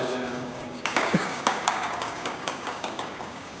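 Table tennis ball clicking off the table and paddles in a series of sharp, irregularly spaced hits. The ball is slightly cracked, so it bounces badly.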